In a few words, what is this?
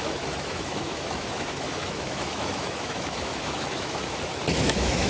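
stream water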